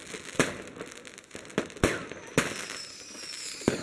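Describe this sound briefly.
Fireworks going off.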